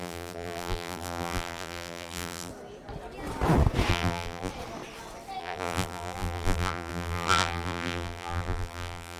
Soundscapes > Urban
AMB EXTERIOR terraza heladeria frente iglesia Peniscola Viva los novios 250607
Exterior ambience having a drink in a bar, next to Peñíscola's church (next to the castle). The family of the bride aproaches and takes a seat during the recording, then, someone yells "VIVA LOS NOVIOS!". Recorded using the interanal mics of the Sony PCM M10 (with Rycote windfur), hidden inside a backpack, with capsules/fur poking out. You can hear me and my family speaking in a closer term, mixing English and Spanish languages.
heladeria, crowd, sillas, vivalosnovios, peniscola, bar, jaleo, field-recording, exterior, people, ambience, gente, walla, boda